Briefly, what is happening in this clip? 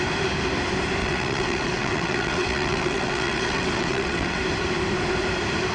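Coal train hopper wagons rolling past: a steady rumble of wheels on rail, with a continuous droning, whining tone over it.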